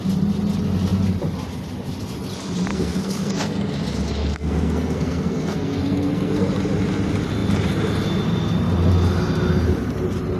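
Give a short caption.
PAZ Vector Next city bus under way, heard from a passenger's seat: steady engine drone and road rumble, the engine note shifting in pitch now and then.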